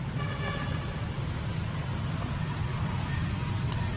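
Steady low rumble of road traffic, with a short vehicle horn toot about half a second in and another right at the end.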